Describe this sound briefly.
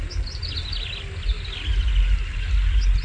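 Small birds chirping and calling over a steady low outdoor rumble.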